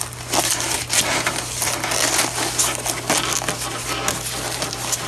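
Black nylon camera bag being handled as its padded Velcro-fastened dividers are pressed back into place: irregular fabric rustling, scratching and light Velcro rasps, over a steady low hum.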